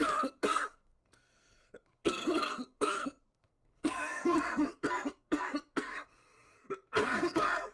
Sound effects > Human sounds and actions
HMNCough-Blue Snowball Microphone, CU Heavy Nicholas Judy TDC
Blue-Snowball, heavy, Blue-brand, male, human, cough